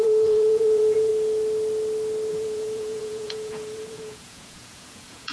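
A single steady ringing tone, fading away and dying out about three and a half seconds in, followed by two faint clicks.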